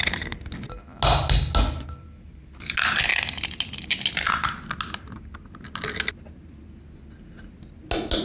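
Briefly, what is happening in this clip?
Eggs being cracked over a glass mixing bowl: a string of separate sharp taps and crackles as the shells are knocked and pulled apart, with clinks of glass.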